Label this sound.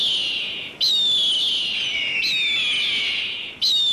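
eagle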